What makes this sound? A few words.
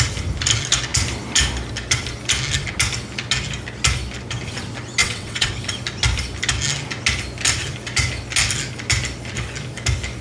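knife sharpener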